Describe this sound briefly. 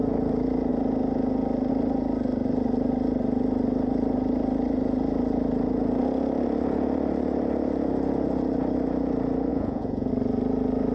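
Suzuki DR-Z400S single-cylinder four-stroke engine running steadily, holding one even note.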